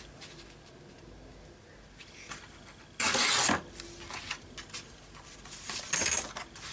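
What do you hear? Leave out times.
Sheet of printed paper torn against a metal ruler.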